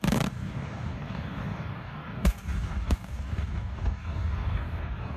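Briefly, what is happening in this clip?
Aerial firework shells bursting.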